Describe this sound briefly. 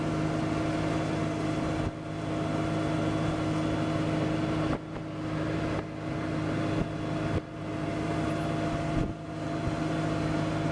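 Small boat's outboard motor running steadily under way, a constant pitched hum with a few brief dips in loudness.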